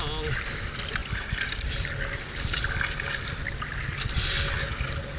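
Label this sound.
kayak paddling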